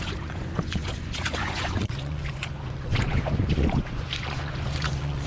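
Shallow seawater splashing and sloshing with scattered small knocks as an inflatable kayak is waded and dragged through the shallows, over a steady low hum. The splashing grows louder and choppier about three to three and a half seconds in.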